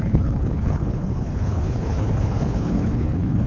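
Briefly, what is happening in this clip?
Kawasaki Ninja 650's 649 cc liquid-cooled parallel-twin engine running steadily under way as the bike gathers speed from about 95 to 118 km/h, heard from onboard with wind noise on the microphone.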